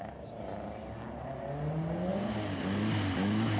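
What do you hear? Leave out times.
Rally cars' engines revving hard through a slalom course. The pitch climbs and drops over and over with throttle lifts and gear changes as each car brakes and accelerates between the cones.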